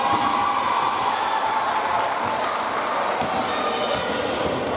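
Basketball game on a hardwood court: a basketball being dribbled and sneakers squeaking in short, high-pitched chirps as players run, with voices in the background.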